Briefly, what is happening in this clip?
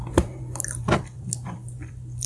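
A person biting and chewing crispy fried food close to the microphone.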